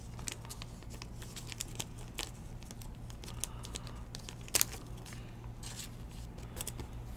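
2020 Panini Elite football trading cards being handled and flipped through by hand, the cards sliding and snapping against one another in light, scattered clicks and crinkles, with two sharper clicks a little before the middle. A steady low hum runs underneath.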